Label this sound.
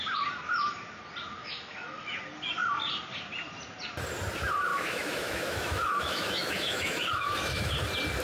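bird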